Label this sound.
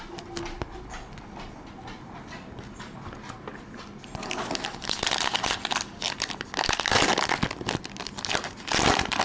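card pack wrapper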